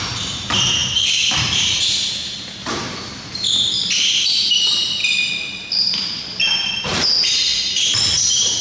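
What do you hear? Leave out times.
Basketball game sounds: the ball bouncing on the court in repeated thuds, with many short, high-pitched sneaker squeaks on the floor and players calling out now and then.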